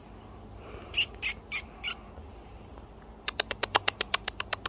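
Sharp clicking: four scattered ticks, then, about three and a half seconds in, a rapid run of about fifteen clicks at roughly ten a second.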